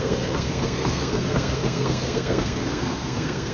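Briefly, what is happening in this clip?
A threshing set running steadily: a 1948 Ransomes threshing machine belt-driven by a 1906 steam engine, giving a steady low hum with a continuous mechanical rattle.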